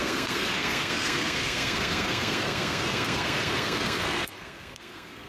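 Surf washing onto a sandy beach: a steady rushing hiss that swells about a second in, then cuts off abruptly about four and a half seconds in, leaving a much quieter background with a few faint clicks.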